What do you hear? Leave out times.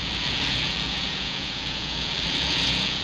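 Several go-kart engines running hard around an indoor track.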